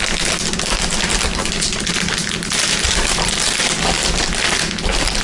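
Clear plastic zip bags holding SATA cables crinkling as they are handled and lifted out of the box, a dense run of small crackles.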